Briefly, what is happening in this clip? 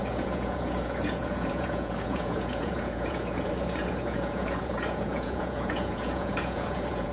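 Aquarium's air-driven sponge filter bubbling steadily, water gurgling with many small pops over a steady low hum.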